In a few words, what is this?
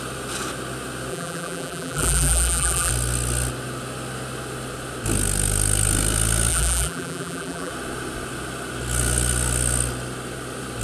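tractor engine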